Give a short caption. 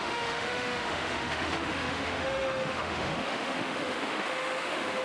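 JCB crawler excavator working: its diesel engine runs steadily with a wavering hydraulic whine, and the load on it shifts a couple of times as the boom and bucket move. The bucket scrapes through rocky soil with scattered knocks of stones.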